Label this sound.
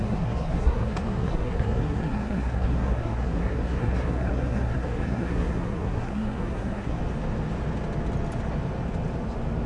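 vehicle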